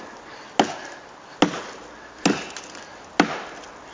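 Tops Knives Bushcrafter Kukri blade chopping into a solid fallen log: five sharp strikes into the wood, evenly spaced at a little more than one a second.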